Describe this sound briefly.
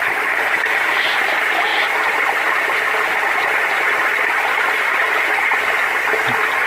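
Steady rush of running water, like a small creek or cascade, with a few faint taps and clicks over it.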